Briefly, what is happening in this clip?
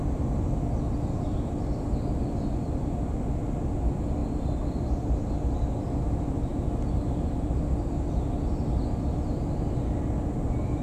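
Steady low rumble and hiss of a Shinano Railway 115 series electric train running slowly toward the listener from a distance, with a steady low hum and a few faint high chirps.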